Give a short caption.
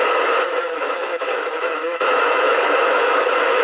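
Audioline CB radio's speaker giving out a steady rush of static and hiss while the set is tuned through its channels.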